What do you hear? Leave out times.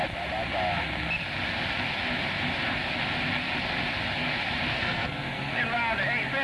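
CB radio receiver tuned to 27.025 MHz hissing with band static.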